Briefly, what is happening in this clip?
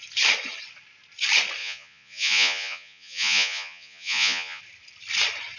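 Muddy water bailed out of a small pond with a plastic bucket.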